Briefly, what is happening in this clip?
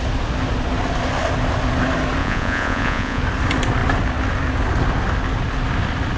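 Wind buffeting the microphone in a steady low rumble.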